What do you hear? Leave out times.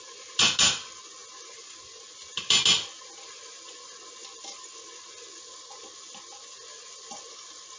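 A spatula and glass bowl knocking against the metal inner pot of an electric pressure cooker as food is scraped in.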